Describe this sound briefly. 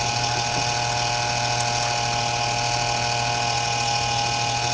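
Model chairlift running: its small electric drive motor and the haul cable turning over the tower's sheave wheels make a steady whir over a constant low hum.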